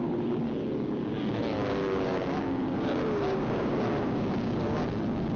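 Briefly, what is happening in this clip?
A pack of 150cc four-stroke underbone racing motorcycles riding by on the circuit, several engines revving at once with their pitches rising and falling.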